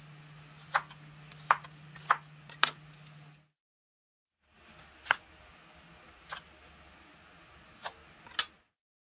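Kitchen knife cutting through pineapple and then tomato on a plastic cutting board: sharp knocks of the blade hitting the board, four in about two seconds, then after a short break a few more spaced out. A steady low hum sits under the first few cuts.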